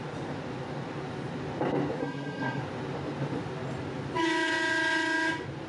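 Electric train running along the track with steady rumble and a sharp clack about two seconds in. Then a train horn sounds one steady, loud tone for just over a second.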